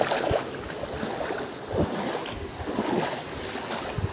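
Water splashing and sloshing in irregular bursts, with a few dull low thumps.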